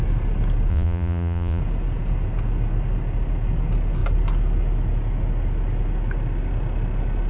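A car heard from inside its cabin while it drives slowly, with a steady low rumble of engine and road noise. A few faint clicks come through, the clearest about four and a half seconds in.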